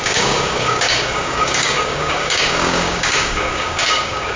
Sound from Factory
Zoom H4n +Rode NT4